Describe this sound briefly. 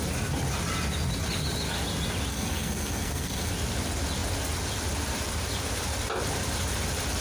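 Spiced masala frying and sizzling in oil in a pan as it is stirred with a spatula: a steady hiss.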